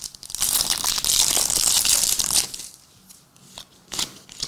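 Foil trading-card pack being torn open: about two seconds of crinkly tearing of the wrapper, followed by a few soft clicks as the cards inside are handled.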